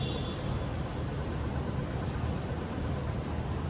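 Steady outdoor city street noise: a low, even rumble of traffic with a light hiss over it.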